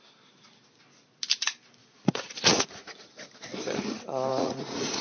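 Knife blade cutting into a cardboard shipping box: a few sharp knocks of handling about two seconds in, then a long scraping slice through the cardboard in the second half.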